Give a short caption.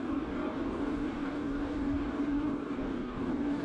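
Bicycle riding along an asphalt street: tyres rolling with a steady hum, and wind rumbling on the microphone in gusts.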